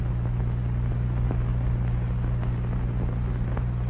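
Steady low hum and hiss of an old film soundtrack, with faint scattered crackles.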